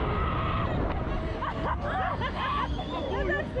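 Several riders on a KMG Inversion fairground ride talking and calling out over each other, over a continuous low rumble of wind on the microphone. A steady high tone sounds for about a second at the start.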